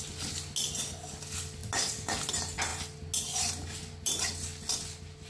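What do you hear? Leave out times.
Steel spoon scraping and stirring whole spices, coriander seeds, cumin and dried red chillies, as they dry-roast in a metal kadai without oil: irregular scrapes and clinks of metal on metal with the seeds rattling, over a steady low hum.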